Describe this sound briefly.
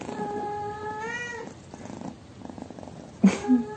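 Cat meowing.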